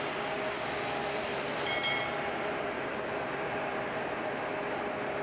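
Steady jet aircraft noise on an airport apron: a constant rushing drone with two steady humming tones running through it. A few short clicks and a brief high chime sound about one and a half seconds in.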